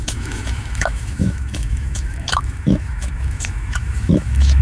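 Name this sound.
human voice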